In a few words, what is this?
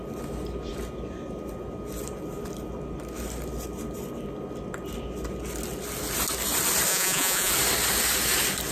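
plastic bag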